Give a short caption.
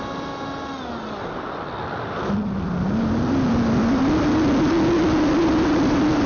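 Electric motor and propeller of an AXN foam FPV plane, heard through the onboard camera together with wind rushing over the airframe.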